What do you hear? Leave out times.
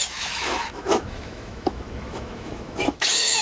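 Corded electric hand drill with a universal (step) bit enlarging holes in a metal enclosure panel, run in repeated short bursts. Its motor whine wavers in pitch as the bit cuts, with rougher grinding between the bursts.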